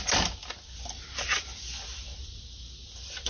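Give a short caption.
Cardstock being handled on a cutting mat and on a Fiskars paper trimmer: several sharp clicks and knocks as pieces are set down and the trimmer is worked, with a few short swishes of paper sliding.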